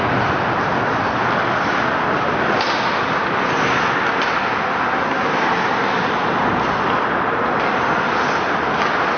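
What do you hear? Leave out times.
Ice hockey play on an indoor rink: a steady hiss of skate blades on the ice, broken by scattered sharp clacks of sticks and puck.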